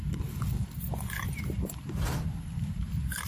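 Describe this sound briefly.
A macaque biting and chewing corn kernels off the cob close to the microphone: scattered wet crunches and clicks over a steady low rumble.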